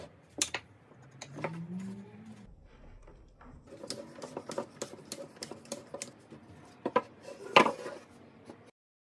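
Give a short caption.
Cordless impact driver driving screws into hardwood in several short spurts, each a rapid rattling hammer, with the motor's pitch rising as it spins up.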